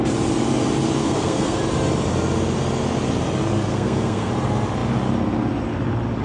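A car engine idling steadily, a low even hum with some hiss above it.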